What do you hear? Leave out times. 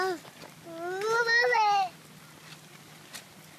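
A toddler's wordless vocalising: warbling, high-pitched squeals and babble-calls.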